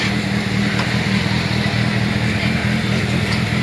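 A small engine or motor running steadily with an even low hum, under faint background voices.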